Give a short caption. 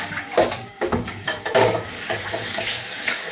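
Kitchen tap running into the sink while a pan is rinsed under it, with a few sharp knocks of the pan against the sink.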